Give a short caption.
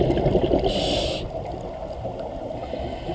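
Scuba regulator breathing heard underwater.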